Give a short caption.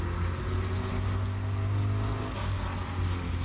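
Camaro street stock race car's engine at racing speed, heard on board, its pitch rising and falling again and again as the driver gets on and off the throttle through the corners.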